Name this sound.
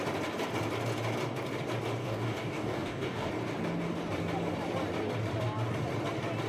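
roller coaster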